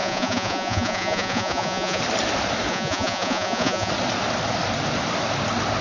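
Steady rushing of a wide river running high, its water flowing past the bank.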